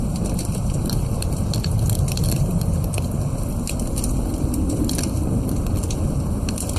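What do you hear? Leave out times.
Log fire crackling with frequent sharp pops, over a low wind that swells and fades in gusts.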